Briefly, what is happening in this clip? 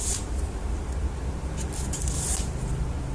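Yarn being drawn through crocheted stitches with a needle as two crocheted panels are sewn together.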